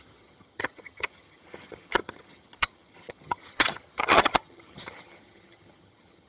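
Handling noise from a jammed bolt-action .450 Bushmaster rifle: a series of sharp clicks and knocks as gloved hands work the action, with the loudest, densest cluster about four seconds in as a glove rubs close against the microphone.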